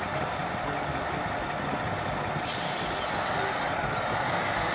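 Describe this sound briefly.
Caterpillar off-highway mining haul truck's diesel engine running steadily under load.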